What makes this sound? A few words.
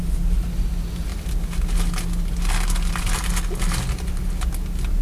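food wrapper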